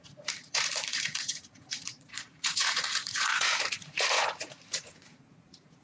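A hockey card pack's wrapper crinkling as it is torn open and handled, in several short bursts over a few seconds, with one sharp click near the middle.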